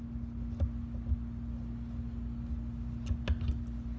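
A few light clicks and knocks from a bolt-action rifle being handled, as the barreled action is worked loose in its chassis, over a steady low hum.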